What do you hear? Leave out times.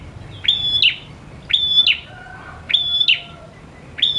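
Male prenjak.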